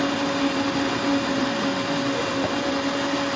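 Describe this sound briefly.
Two high-speed countertop blenders running together, blending watermelon and mixed fruit into juice. One is already running.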